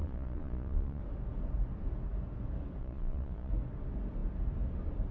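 Car driving at highway speed: a steady low rumble of tyre, road and engine noise.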